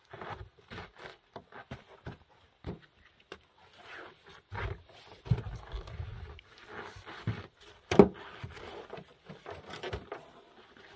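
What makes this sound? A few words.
firewood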